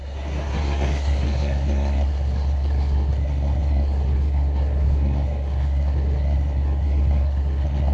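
Fire trucks idling at a roadside scene: a steady, low engine hum. It starts abruptly just after the beginning and then holds steady.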